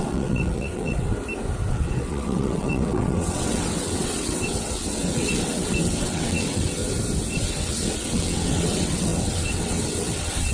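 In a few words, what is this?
injection molding machine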